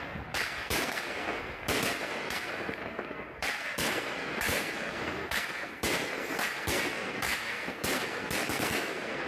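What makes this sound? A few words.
fireworks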